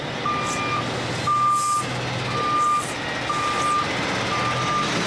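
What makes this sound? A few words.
truck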